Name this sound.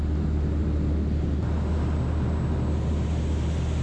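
boat engine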